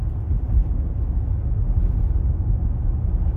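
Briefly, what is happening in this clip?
Steady low rumble of a car driving on a snow-covered road, engine and tyre noise heard from inside the cabin.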